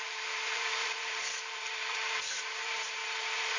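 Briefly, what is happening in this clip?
Cordless drill/driver backing screws out of a box fan's metal wire guard, with scraping and rubbing against the guard and sharp clicks.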